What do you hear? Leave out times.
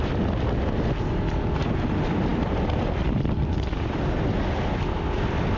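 Can-Am Ryker Rally 900's Rotax three-cylinder engine running at highway speed, with heavy wind noise on the microphone.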